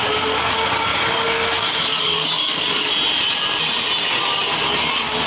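Shop-built table saw running and crosscutting a thin wooden board on a sliding sled: a steady, loud saw noise with a high whine.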